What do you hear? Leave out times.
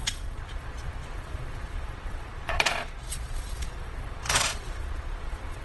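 Small clicks and taps of a pry tool and plastic and metal parts being handled inside an HP Pavilion 15 laptop during disassembly, over a steady low hum.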